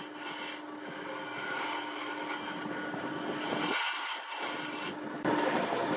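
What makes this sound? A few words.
wood lathe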